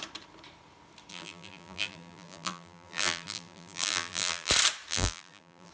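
Cordless Milwaukee driver backing out a screw in a series of loud short bursts in the second half, after a few light clicks of the tool being set on the screw head.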